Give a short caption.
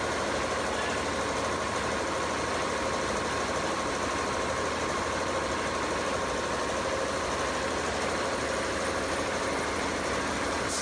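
Kirloskar KCX3 reciprocating ammonia compressor running: a steady, loud mechanical din.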